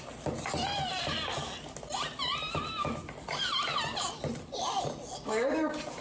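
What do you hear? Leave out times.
Indistinct voices of young women talking and murmuring, with a few short, light clicks and knocks in between.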